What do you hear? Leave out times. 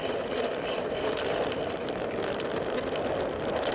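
A bicycle rolling along a paved path: a steady hum of tyre and road noise with scattered clicks and rattles, and a faint steady high tone.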